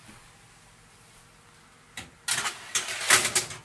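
Metal baking tray pushed into an oven on its rack rails: a click a couple of seconds in, then about a second and a half of scraping and clattering metal.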